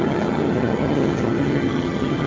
Restaurace na Hlavním nádraží v Plzni. Slovany, Česká republika - Samoobsluha
Samoobsluha na Plzeňském nádraží odpoledne.
Plzen-Plzeň, Czech Republic, 16 March